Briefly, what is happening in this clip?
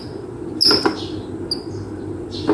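Plastic toy car knocking and clattering on a tile floor as a baby handles it and its wheels.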